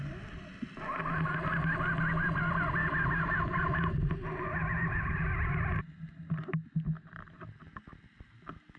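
Underwater sound picked up by a submerged camera: a steady low hum with a warbling whine over it. It breaks off suddenly about five and a half seconds in and is followed by scattered faint clicks and knocks.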